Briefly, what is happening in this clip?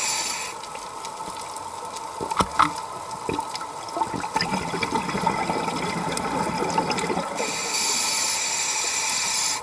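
Scuba diver breathing through a regulator, heard underwater.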